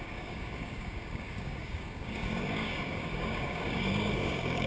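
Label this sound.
ATV engine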